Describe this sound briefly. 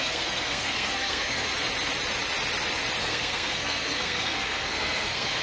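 A homemade band sawmill runs with its blade cutting lengthwise through an old teak log, a steady, loud sawing hiss over the machine's drone.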